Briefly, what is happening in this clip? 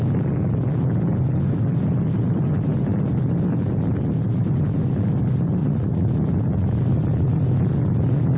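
Soundtrack of archival film of a bomb explosion and its rising mushroom cloud.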